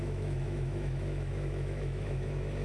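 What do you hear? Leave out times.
2007 Suzuki GSX-R600's inline-four engine idling through a Jardine aftermarket exhaust with a steady, nice rumble.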